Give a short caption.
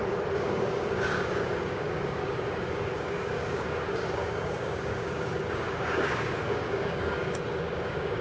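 Steady mechanical drone with a constant mid-pitched hum, and a few faint brief hisses.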